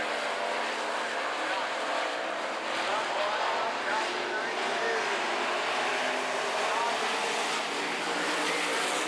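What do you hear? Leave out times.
A field of dirt-track stock cars racing, a continuous mix of engines whose pitch rises and falls as the cars go around the oval.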